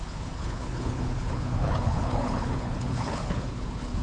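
A steady low motor hum, like an engine idling, with a rush of noise that swells up in the middle.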